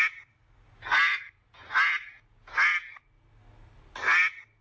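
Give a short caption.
Duck quacking over and over, in quick runs of two to four loud quacks with short pauses between.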